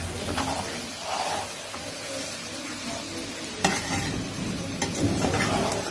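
Metal spoon stirring and scraping cooked rice around an aluminium cooking pot, with a couple of sharp clinks, about three and a half seconds in and again a second later, as the spoon strikes the pot.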